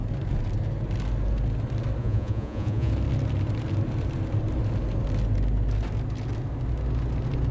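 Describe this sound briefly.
Steady low rumble of a vehicle driving on a wet, flooded road, heard from inside the cab: engine and tyres running on wet tarmac.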